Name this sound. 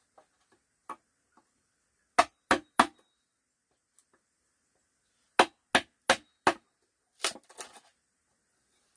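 bamboo chopping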